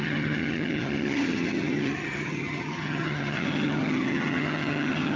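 MX2-class motocross dirt bikes racing on a dirt track, their engines revving up and down with the throttle. The engines are loudest about four to five seconds in.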